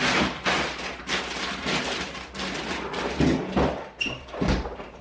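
Rummaging in a packed freezer: frozen-food bags rustling and being shoved around, with a few thuds about three and four seconds in.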